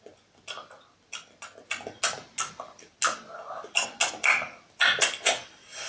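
A quick run of short, irregular clicks and smacks, about a dozen, starting about half a second in and stopping near the end: mouth clicks and lip smacks as a glowing magic light is put into the mouth.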